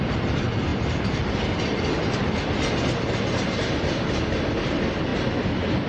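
Double-stack well cars of a freight train rolling past at track speed: a steady rumble and rattle of steel wheels on the rails, with light irregular clicks.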